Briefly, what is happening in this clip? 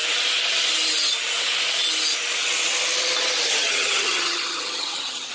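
Angle grinder running while its disc rubs over the cut edges of an aluminium tube to knock off the burrs.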